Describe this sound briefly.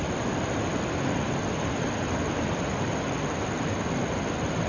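Steady rushing of river water, an even, unbroken noise, with a thin, constant high tone above it.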